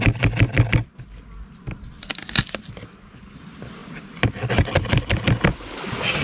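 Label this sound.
cleaver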